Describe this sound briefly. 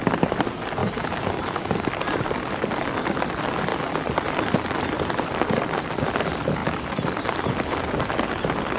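Steady rain falling and pattering on stone paving and gravel: an even hiss of many fine drops that doesn't let up.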